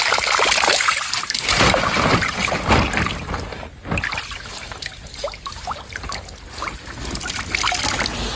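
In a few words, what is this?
water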